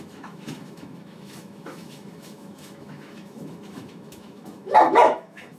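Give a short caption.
A dog scrabbling faintly with its claws on a tile floor.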